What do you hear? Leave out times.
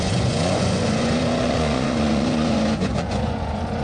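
Engine of a big-tyred mud-bogging vehicle driving through a mud pit, its tyres churning mud.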